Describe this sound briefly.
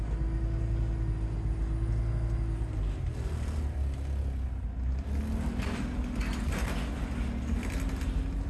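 Diesel bus engine heard from on board, running under load.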